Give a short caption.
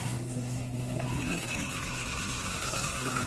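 Mini RC crawler (MN86KS) driving, its small electric motor and gears whining faintly, with the whine wavering as the throttle changes, over a steady low hum.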